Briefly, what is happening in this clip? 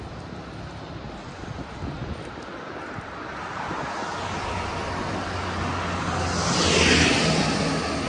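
Cars driving past on the road one at a time, each swelling up and fading away.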